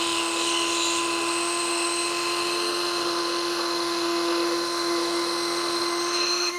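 Dremel rotary tool spinning a piece of 2.85 mm 3D printer filament against a plastic 3D-printed part, friction-welding a bead along the seam: a steady high whine, easing slightly about six and a half seconds in.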